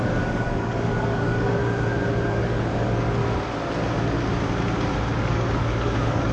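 Running noise of a large-scale garden-railway model train heard from on board: wheels rolling on the track with a steady low hum and a faint high whine, and a short click near the end.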